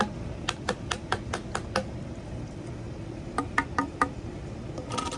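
Water dripping fast from the end of a just-cleared air-conditioner condensate drain line onto concrete: crisp drips about five a second, then a pause and a few scattered drips as the line runs out.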